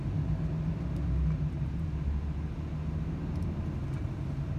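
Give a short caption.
Volvo FH 500 truck's 13-litre inline-six diesel running with a steady low drone while driving.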